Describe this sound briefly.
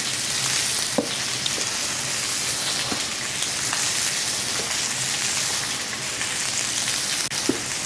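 Chicken pieces sizzling steadily as they fry in hot vegetable oil in a large paella pan, being browned. Occasional short sharp clicks and pops sound through the sizzle.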